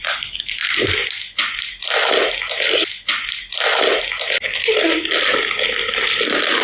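Crinkling and crackling of thin plastic bags of Lego pieces being handled, in irregular bursts.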